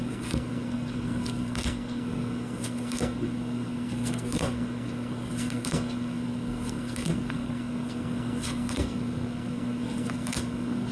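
Board game cards being set down one at a time on a table, a short sharp snap about every second and a half, eight in all, over a steady low electrical hum.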